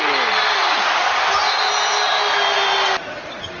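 Arena crowd cheering loudly for a made three-pointer, with a shout or two rising above it. The cheer cuts off suddenly about three seconds in, leaving quieter arena noise.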